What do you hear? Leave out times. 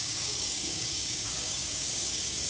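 A steady hiss, strongest in the high register, runs evenly throughout with a faint low rumble beneath; no distinct knocks or clanks stand out.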